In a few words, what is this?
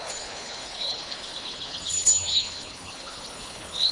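bird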